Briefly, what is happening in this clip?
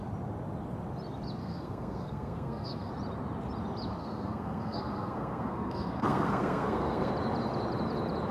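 Outdoor ambience: a steady low rumbling background with small birds chirping now and then.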